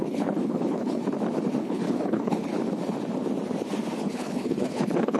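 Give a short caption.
A train running at speed, heard from on board: a steady rumble of wheels on track with wind on the microphone.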